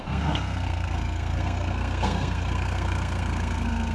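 Farmtrac 45 tractor's diesel engine running steadily at a low, even speed, close to idle.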